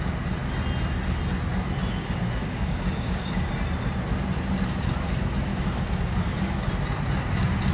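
Diesel locomotive engine running with a steady low rumble as it slowly pulls a passenger train, growing a little louder near the end as it approaches.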